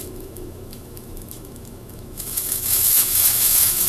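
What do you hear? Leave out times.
Thin plastic grocery bag crinkling and rustling in irregular bursts as a cat noses and pushes about inside it, with a few quieter pauses.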